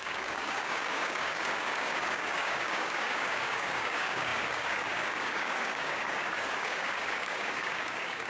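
Applause: many people clapping steadily.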